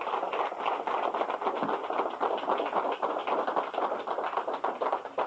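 Audience applauding: a dense patter of many hands clapping that dies away just before the end.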